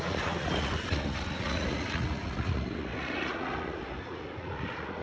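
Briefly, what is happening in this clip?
Jet engines of a formation of Blue Angels jets flying overhead.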